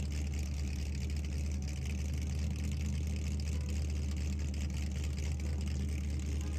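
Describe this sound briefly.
Shelby Cobra-style roadster's V8 idling close by, with a steady low exhaust rumble.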